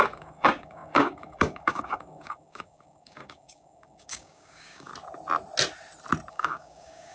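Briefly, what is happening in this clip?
Sharp clicks and crackles from hands squeezing and handling a filled rubber balloon.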